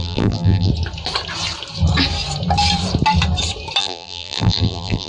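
Metal utensils clinking and knocking against a metal kadhai holding thick gravy: a string of irregular sharp clicks and taps, over a steady low hum.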